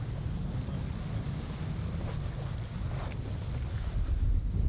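Wind buffeting the microphone over the rush of open-ocean waves and water along the hull of a sailing catamaran under way. The wind gets louder near the end.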